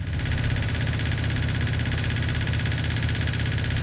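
Paint-spraying equipment running steadily: a motor hum with a fine rapid pulsing, under a high hiss that drops out briefly twice, as with a spray gun being released between passes.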